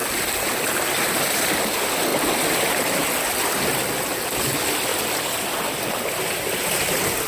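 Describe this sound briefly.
Sea waves washing onto the shore.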